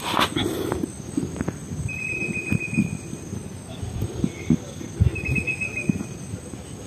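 An insect trilling in short buzzy bursts about a second long, repeating roughly every three seconds, over soft rustling. A sharp click comes a little under half a second in.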